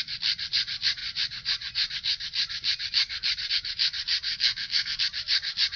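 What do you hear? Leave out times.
Knife scraping and cutting the skin off young cassava roots: scattered clicks and scrapes over a low steady hum.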